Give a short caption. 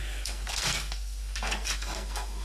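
A plastic bag of potato noodles crinkling and being cut open with scissors, with two sharp snips, over faint crackling from a frying pan of hot oil.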